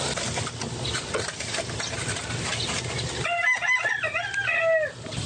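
A rooster crowing once about three seconds in: a single crow of a few linked, bending notes lasting under two seconds.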